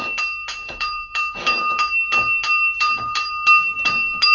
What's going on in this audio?
Sound effects > Other
Glass applause 9 (too many footsteps noise)
individual, FR-AV2, stemware, clinging, Rode, applause, Tascam, indoor, solo-crowd, wine-glass, person, XY, cling, single, glass, NT5